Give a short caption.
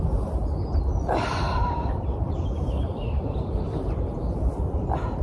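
Low steady wind noise on the microphone.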